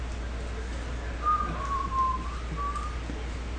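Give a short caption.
Trading cards being handled and laid on a table.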